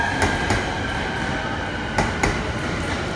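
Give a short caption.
A 15-car electric commuter train pulls out of the station, its cars rolling past.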